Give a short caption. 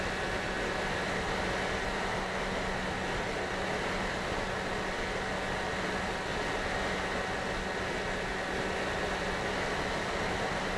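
Dynam Hawk Sky RC plane's electric motor and pusher propeller running steadily in flight, with rushing wind noise, heard from on board the plane. It holds an even drone with a low steady hum.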